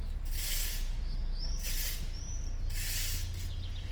all the mornings of the ... - jun 15 2013 saturday 07:57
Maribor, Slovenia, 15 June